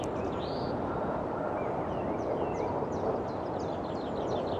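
Outdoor ambience: a steady low hiss with faint bird calls, short chirps that come thicker in the second half.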